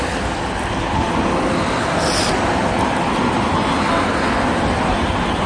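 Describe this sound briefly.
Wind buffeting the microphone outdoors: a steady low rumble with a fainter hiss above it.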